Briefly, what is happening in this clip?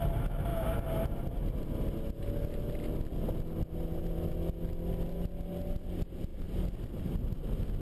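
Inside the cabin of a 2007 Honda Civic Si at track speed: its 2.0-litre i-VTEC four-cylinder engine revs up in long pulls, rising in pitch, and drops back between them, over steady road and wind noise.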